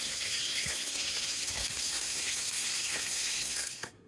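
Lamb kofta kebabs sizzling in hot oil: a steady sizzle with faint scattered crackles.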